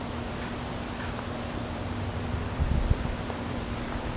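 Crickets and other insects in the grass: a steady high trill, with short chirps repeating in the second half. A few low bumps come about three seconds in and again near the end.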